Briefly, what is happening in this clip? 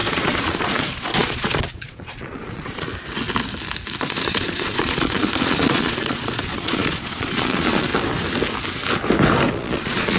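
Hands digging into and squeezing a pile of crushed, purple-dyed gym chalk powder: a continuous dense crunching and crackling as the chalk crumbles and rubs between the fingers.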